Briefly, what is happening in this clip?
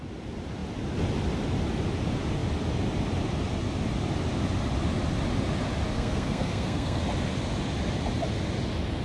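A large waterfall plunging into a gorge: a steady, dense rushing of falling water.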